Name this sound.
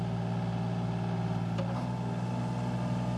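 mini excavator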